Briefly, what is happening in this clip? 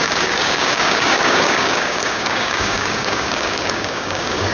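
Audience applauding.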